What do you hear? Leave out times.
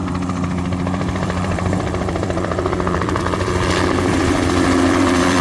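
Bell 206B-3 JetRanger III helicopter on low spraying passes: the steady beat of its two-blade main rotor over a thin high turbine whine from its Allison 250 turboshaft.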